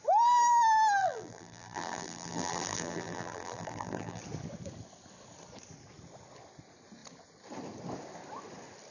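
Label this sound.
water splashing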